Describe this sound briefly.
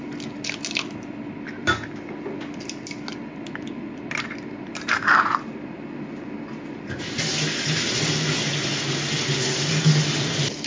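Kitchen preparation sounds: eggs and utensils clinking and tapping against a glass Pyrex measuring jug.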